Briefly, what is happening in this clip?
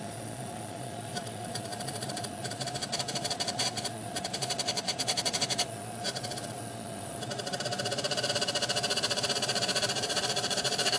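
Tool and cutter grinder running with a steady hum while its wheel grinds relief on a lathe parting blade held in a fixture.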